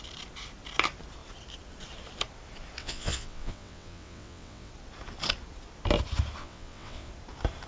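Small scissors snipping through paper, then soft paper rustles and a few sharp clicks and taps as the cut piece is handled with tweezers, with a duller tap about six seconds in.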